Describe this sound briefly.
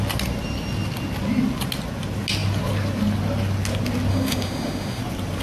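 Small knife cutting into the base of a grafted cactus to separate it from its rootstock: a few sharp, crisp clicks as the blade bites into the tissue.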